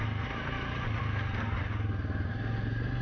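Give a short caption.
Suzuki KingQuad 750 ATV's single-cylinder engine running steadily as the quad is ridden along a dirt trail.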